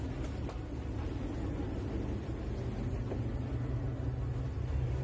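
A boat's engine running steadily: a loud, even low rumble.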